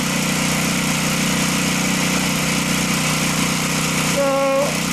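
Single-cylinder four-stroke Briggs & Stratton lawnmower engine running steadily and loud under about 2 pounds of load from a water-brake dynamometer.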